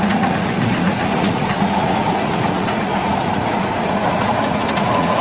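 Freight train cars, gondolas and boxcars, rolling slowly past on the rails: a steady, even sound of wheels running on track.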